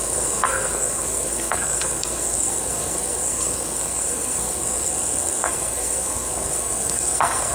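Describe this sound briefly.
Steady high-pitched insect chorus, with a dozen or so sharp clicks scattered irregularly through it.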